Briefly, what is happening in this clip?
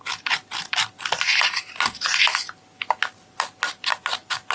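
Pressed eyeshadow being scraped and crumbled out of a makeup palette's pans with a pointed tool: rapid dry scratching and crackling in spells, with a few short pauses.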